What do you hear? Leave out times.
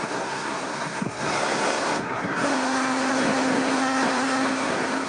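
BMW E92 325i's N53 three-litre straight-six through its stock rear silencer at motorway speed, mixed with steady wind and tyre noise.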